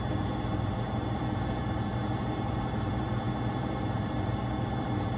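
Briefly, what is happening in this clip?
Beko WTK74011W front-loading washing machine spinning its drum in a spin-and-drain cycle: a steady motor hum and whine with several constant tones and no change in speed.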